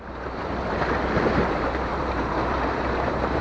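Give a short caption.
Sea surf washing steadily against shore rocks, with a low rumble of wind on the microphone.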